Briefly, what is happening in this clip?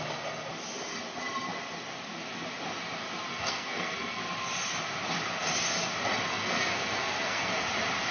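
Manx Electric Railway tramcars running on the track.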